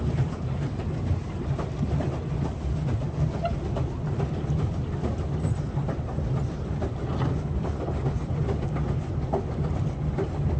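Pedal boat's pedal drive and paddle wheel running as it is pedalled, a steady low rumble with scattered faint clicks.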